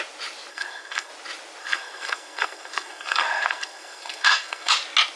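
Small clicks and scrapes of a Ridgid X2 cordless drill's parts and hand tools being handled while a small metal clip is worked back into the drill, ending in a quick run of sharp, louder clicks.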